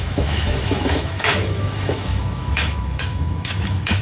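A metal spoon and knife clicking against a glass blender jar as a garlic clove is scraped in: a few sharp separate taps, the last four coming about half a second apart.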